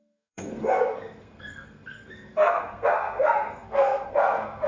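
A dog barking: one bark, a few fainter short calls, then, a bit past halfway, a run of barks about two a second.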